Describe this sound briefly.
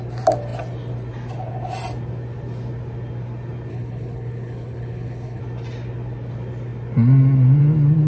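A steady low electrical hum.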